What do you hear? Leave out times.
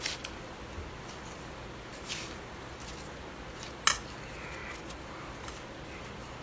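Crisp crunching and clicking as blended bag ice is eaten with a spoon from a bowl.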